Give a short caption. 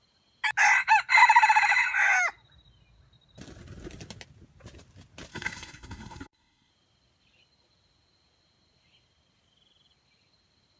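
Red junglefowl rooster crowing, four short crows in all.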